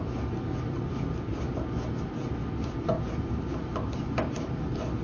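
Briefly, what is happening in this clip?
Scattered faint metallic clicks and ticks as a screwdriver turns small screws into a steel retainer plate on a Linotype knife block, over a steady low background hum.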